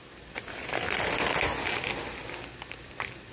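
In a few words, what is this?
paper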